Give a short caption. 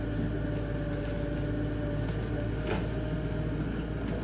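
Tracked hydraulic excavator running with a steady, slightly wavering whine while its bucket works a pile of cleared brush, with a few sharp knocks and cracks scattered through.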